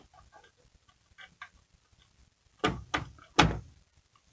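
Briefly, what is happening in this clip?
A few faint clicks and taps as a wooden skewer works at the couplers between HO scale model freight cars to uncouple them.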